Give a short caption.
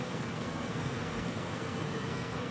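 John Deere self-propelled forage harvester running steadily as it chops maize, a constant machinery drone with a steady hum, with tractors running alongside.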